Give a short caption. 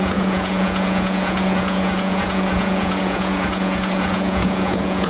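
A 75 kg power hammer running with a steady hum under dense mechanical noise, its ram working a red-hot steel bar.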